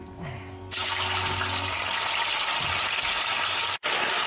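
Pieces of boiled pork dropped into hot oil and melted sugar in a frying pan, setting off a loud, steady sizzle that starts suddenly about half a second in.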